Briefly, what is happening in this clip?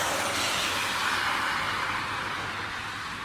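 A car passing on a wet road.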